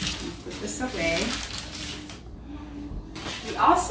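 Crinkling and rustling of paper wrapping as a food item is handled on a cutting board, under quiet, indistinct talk.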